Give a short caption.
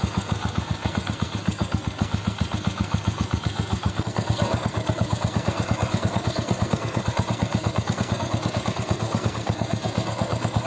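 Yamaha YTX 125's single-cylinder four-stroke engine kick-started, catching at once and settling into a steady idle with even, regular exhaust pulses. It runs smooth, without clatter inside the engine, freshly flushed and filled with new oil.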